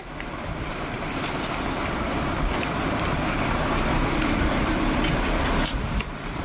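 Packing tape on a cardboard box being slit with a small blade, then the cardboard flaps pulled open, with a few short scrapes and clicks. A steady background noise runs underneath.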